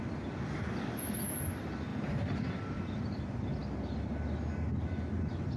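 Low, steady rumble of a distant vehicle, with a few louder low thumps near the end.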